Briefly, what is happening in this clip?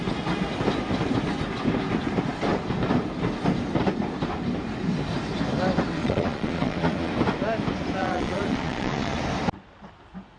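BR Standard Class 4 2-6-4T steam tank locomotive, with its coaches, approaching and running past close by, growing louder as it nears, with many sharp clicks from the wheels and train.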